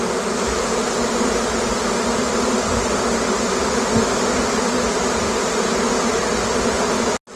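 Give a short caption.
A honeybee swarm buzzing steadily and densely, many bees fanning their wings as they scent to draw the rest of the swarm into a box.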